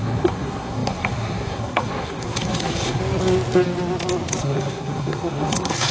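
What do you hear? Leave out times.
A flying insect buzzing.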